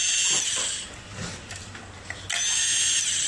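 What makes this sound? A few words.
electric screwdriver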